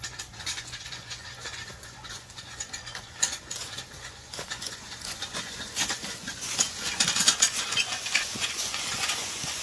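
A mule pulling a plow through stony vineyard soil: the plowshare scrapes and crunches over stones, mixed with the mule's hoof steps. It grows louder from about six seconds in as the mule and plow pass close by.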